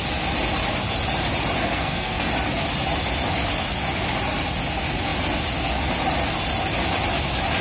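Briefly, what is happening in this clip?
Freight train of covered box wagons passing close by at high speed, a loud steady noise of wheels on the rails.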